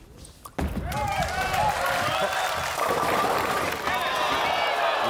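Bowling ball rolling quietly down the lane, then crashing into the pins about half a second in, with the pins clattering. The strike attempt leaves a 7-10 split, and a crowd of many voices reacts loudly over the clatter.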